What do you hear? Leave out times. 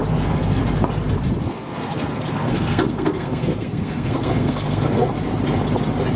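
Tractor engine running as it pulls an open bench-seat wagon over rough ground, with steady clattering from the wagon.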